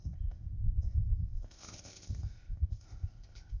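Footsteps on rock and dry brush as a climber walks up a rocky trail, with scattered small knocks. A low rumble runs underneath, and a short hiss comes about halfway through.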